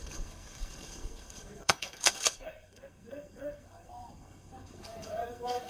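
Airsoft guns firing: a quick run of sharp pops about one and a half seconds in, followed by distant voices of players calling out.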